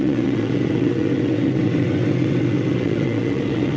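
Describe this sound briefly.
John Deere 1025R subcompact tractor's three-cylinder diesel engine running steadily at an even pitch as the tractor moves about.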